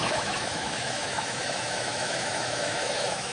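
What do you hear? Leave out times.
Tap water running steadily into a sink, with a few short splashes as hands scoop water onto a face.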